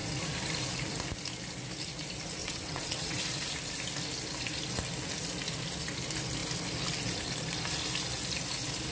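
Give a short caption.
Chunks of stingray frying in hot oil in a pan.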